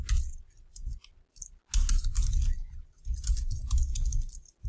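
Keystrokes on a computer keyboard, typed in quick bursts with short pauses between them.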